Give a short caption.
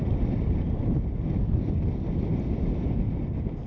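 Wind buffeting a helmet-mounted camera's microphone at speed, over the rumble and rattle of a downhill mountain bike's tyres and frame on a dirt trail.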